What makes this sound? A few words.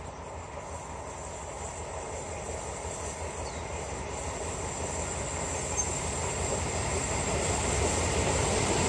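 freight train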